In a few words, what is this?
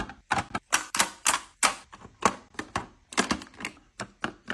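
plastic bins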